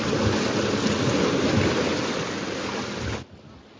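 Sea surf and wind buffeting the microphone, a steady rushing noise that drops abruptly to a much quieter wash of water about three and a half seconds in.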